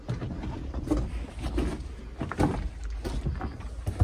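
Footsteps scuffing and clicking on rocky ground, irregular and uneven, over a steady low rumble.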